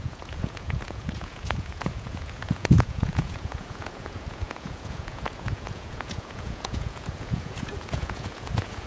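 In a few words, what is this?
footsteps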